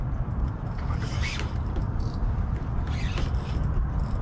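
Fishing reel and rod working under the pull of a hard-fighting fish. The reel gives irregular mechanical clicks and creaks, heaviest about a second in and again about three seconds in.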